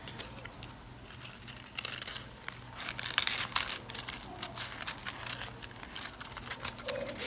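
Sheets of colored paper rustling and crinkling as hands press and shift glued petal layers of a paper flower, in irregular small crackles with a denser run of crackling about a third of the way in.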